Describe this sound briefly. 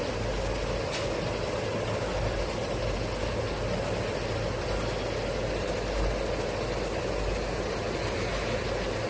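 Steady hum of running factory machinery, an even noise with a strong midrange band and a low hum under it, unchanging throughout.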